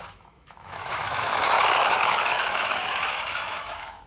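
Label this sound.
toy RC car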